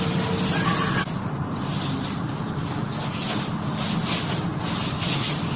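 Leafy cut tree branches rustling and scraping as they are dragged across a leaf-strewn lawn, an uneven, crackling hiss.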